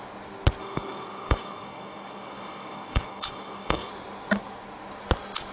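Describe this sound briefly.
Sharp clicks from working the phone's home-screen menus, about twenty at irregular spacing and often in quick pairs.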